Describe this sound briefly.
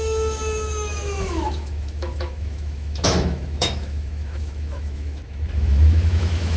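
Electric hydraulic pump of a dump trailer running with a steady whine as it raises the bed.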